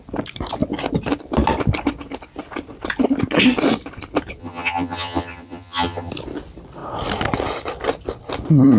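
Crunching and chewing of crispy fried chicken drumsticks with a cornflour and breadcrumb coating, in irregular crackling bites, the loudest about a second in.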